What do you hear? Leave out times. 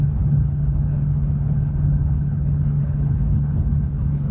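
City bus engine droning steadily, heard from inside the passenger cabin.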